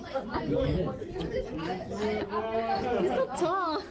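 Overlapping chatter of several teenagers' voices, with no clear words.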